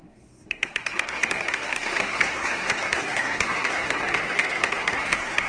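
A group of people applauding. Many hands clapping break out together about half a second in and keep up steadily.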